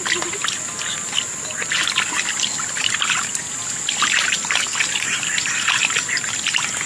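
Hands groping through shallow muddy water: irregular small splashes and sloshes of water and mud.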